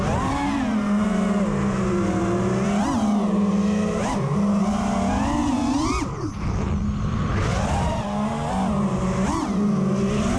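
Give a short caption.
FPV quadcopter's brushless motors and propellers whining in flight, the pitch rising and falling over and over as the throttle changes.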